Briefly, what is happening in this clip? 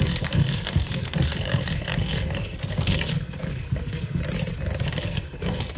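Electric hand mixer running steadily, its beaters churning a thick ricotta cheese mixture in a bowl.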